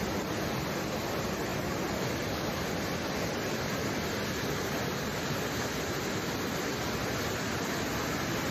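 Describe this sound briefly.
Loud, steady rushing of water with no breaks, and no separate knife strokes heard over it.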